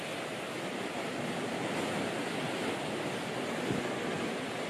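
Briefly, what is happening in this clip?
Surf washing onto a rocky shore, a steady rush that swells louder and eases off as the waves come in, with some wind on the microphone.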